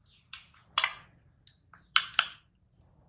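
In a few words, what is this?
spoon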